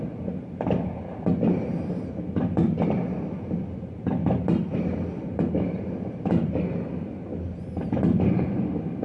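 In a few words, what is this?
fireworks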